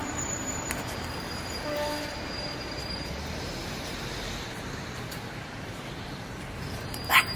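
Steady outdoor background noise, then near the end a dog barks twice in quick succession.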